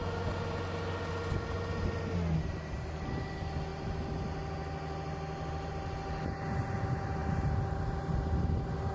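Kubota combine harvester's engine running steadily with its unloading auger turning as it pours threshed paddy into a carrying tank. The machine note shifts about two seconds in.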